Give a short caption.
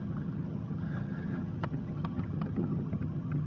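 Steady low drone from a C-130 Hercules running on the apron, with wind buffeting the microphone and a few handling clicks.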